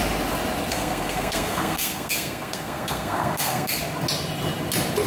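Sharp metallic clicks from a long torque wrench tightening the main bearing cap bolts on a six-cylinder engine block with the crankshaft installed. The clicks come about nine times at uneven intervals over a steady background hum.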